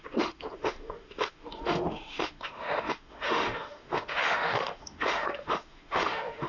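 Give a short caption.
Close-miked crunching and chewing of a mouthful of crushed, powdery ice coated in matcha powder: a fast, irregular run of sharp crunches mixed with softer grinding.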